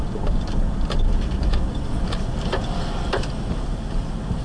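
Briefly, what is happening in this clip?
Low, steady rumble of a car driving on city streets, heard from inside the vehicle.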